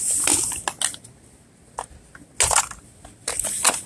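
Short crunching, scraping handling noises on gravel: a loud burst at the start with a sharp click about half a second in, then two shorter bursts later.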